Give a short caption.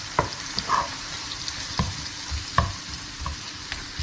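Mushrooms and corn frying in butter in a nonstick frying pan, with a spatula stirring and tapping against the pan.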